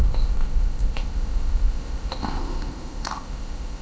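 A few faint, scattered clicks and taps, about half a dozen spread unevenly, with a low thump right at the start.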